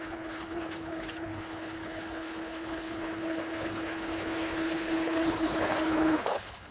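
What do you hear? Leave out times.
Radio-controlled bait boat's electric motors running at speed with a steady whine, growing louder as the boat approaches.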